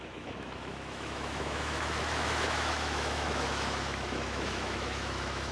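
A vehicle's engine running with a low steady hum under a loud rush of wind on the microphone; the rush swells toward the middle and eases off near the end.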